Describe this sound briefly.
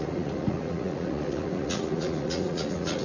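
Hand scraper scraping old coating off a bathtub rim in short, irregular strokes, during stripping before reglazing. A steady machine hum runs underneath.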